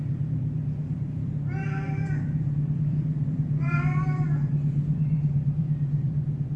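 A black cat meowing twice, two short calls about two seconds apart, over a steady low hum.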